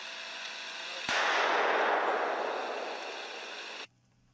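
A steady whine made of several tones, then about a second and a half in a sharp blast beside the unmanned ground vehicle. A loud rushing roar follows, fades over nearly three seconds and cuts off suddenly.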